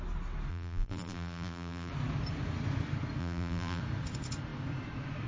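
An engine runs steadily with a low hum, broken by a brief dropout about a second in. A few light metallic clinks come a little past the middle.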